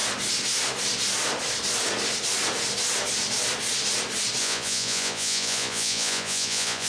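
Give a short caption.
Hand sanding of hardened body filler with a long sanding block.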